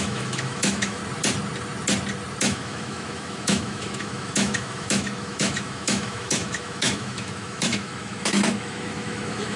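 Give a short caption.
Steel tractor gearbox shaft being knocked down by hand against a bench vise to seat its bearing.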